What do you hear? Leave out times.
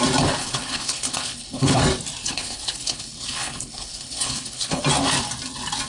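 Crisp fried dried chili peppers (gochu-bugak) rattling and scraping in a nonstick frying pan as they are tossed with wooden spatulas, with a few irregular clatters. The dry rattle is the sign that the coated peppers have fried crisp.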